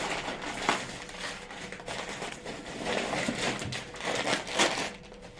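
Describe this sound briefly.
Thin plastic carrier bags and plastic food packets rustling and crinkling irregularly as groceries are lifted out and set on a counter.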